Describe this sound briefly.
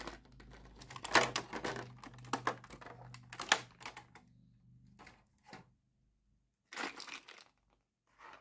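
Small plastic toy house parts and a clear plastic blister tray being handled and unpacked: irregular clicks, taps and crinkling of the thin plastic.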